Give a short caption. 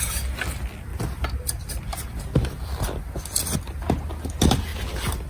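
Digging fork being pushed into garden soil and levered, lifting a dahlia root ball: scattered crunches and scrapes of earth and roots.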